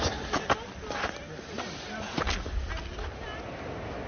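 Footsteps on a snowy gravel path, a few irregular crunching steps in the first couple of seconds, with wind rumbling on the microphone.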